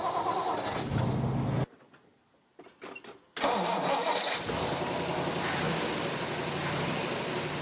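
1959 Ford F-100's 332 FE V8 cold-started after sitting about a year and a half: the starter cranks and the engine catches for about two seconds, then after a short quiet break the engine runs steadily and settles into an even idle.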